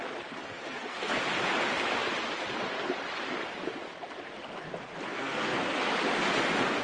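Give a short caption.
Small sea waves washing onto a fine-pebble beach.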